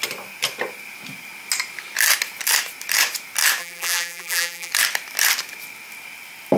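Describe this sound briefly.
Wooden spatula stirring and scraping a thick white sauce in a stainless-steel saucepan.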